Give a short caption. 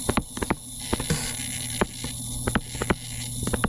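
Pen stylus tapping and clicking on a tablet screen while handwriting, an irregular run of sharp little ticks, over a steady low electrical hum.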